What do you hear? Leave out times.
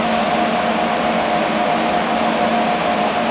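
Steady mechanical hum, a few constant tones over an even hiss, with no change.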